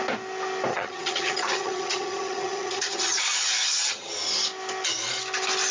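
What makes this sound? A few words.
cordless drill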